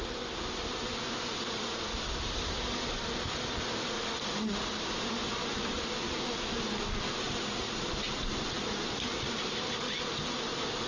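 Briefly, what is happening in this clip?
Honey bees of a newly installed colony buzzing around the hive, a steady droning hum.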